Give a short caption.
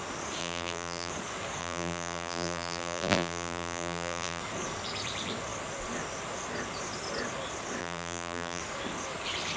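Steady chorus of crickets and other insects, with a fast pulsing high trill and a steady lower drone. Over it, scattered short cracks and crunches from a lioness chewing a warthog carcass.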